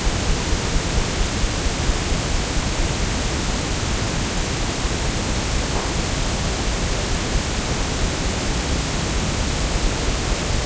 Ambience - dawn atmosphere - air - light wind - south France - provence - far village - no insects
Quiet evening atmosphere recorded in the mountains in south of France.
Some wind a bell of a village nearby.
ambiance, dawn, evening, field-recording, mountain, soundscape, village, white-noise, wind